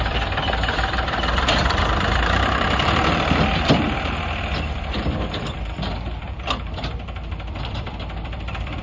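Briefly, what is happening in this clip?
Farmtrac 45 tractor's diesel engine running with a steady clatter while it moves its loaded trailer into position, with a few sharp knocks.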